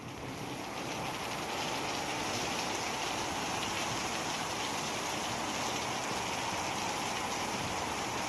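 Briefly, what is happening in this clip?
Heavy rain pouring.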